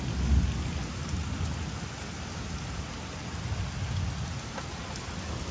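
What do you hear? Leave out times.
Thunder rolling and rumbling over steady heavy rain.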